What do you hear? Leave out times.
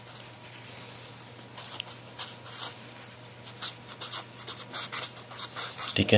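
Marker pen writing on paper: faint, short scratchy strokes, one after another, over a steady low hum.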